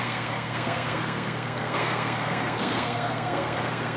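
Several sharp clacks of hockey sticks and ball or puck echoing around a large indoor rink, the loudest about three seconds in, over a steady low hum.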